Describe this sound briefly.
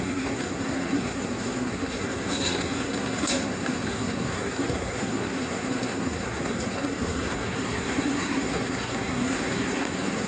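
Beef slices and onion rings simmering in soy-sauce braising liquid in a frying pan, a steady sizzle over a low hum, cooking so the beef softens.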